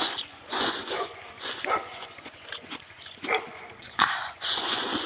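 Loud slurping and sucking as hand-rolled noodles are eaten straight from the rim of the bowl, in a run of hissing bursts each less than a second long.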